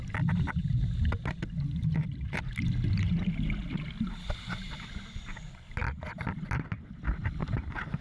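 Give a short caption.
Scuba divers' regulator exhaust bubbles gurgling underwater, heard muffled and low through a GoPro Hero3's waterproof housing.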